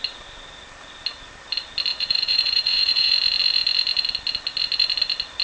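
Home-made Matchless induction-balance metal detector's audio output: a faint steady high tone with a couple of short clicks, then from about two seconds in a loud high-pitched tone that stutters rapidly on and off. It is the detector signalling a small brass fitting brought within about 16 cm of its search coil.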